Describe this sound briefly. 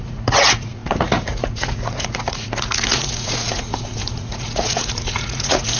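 Plastic shrink-wrap being torn and crinkled off a boxed set of trading cards, with scattered rustles and clicks as the box is handled and opened.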